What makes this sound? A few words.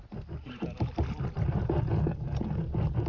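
fish splashing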